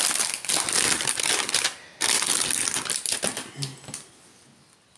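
Plastic packaging crinkling as it is handled and a bundle of embroidery threads is pulled out of it: about two seconds of crinkling, a brief pause, then a second bout that dies away about four seconds in.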